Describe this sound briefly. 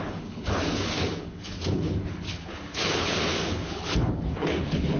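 A large OSB board slid across timber crossbars and set into place: two long scrapes of board over wood, broken by several knocks of wood on wood.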